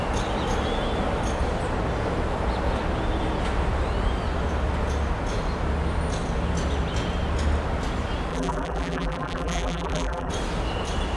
Graças, Recife - PE, República Federativa do Brasil - varanda de casa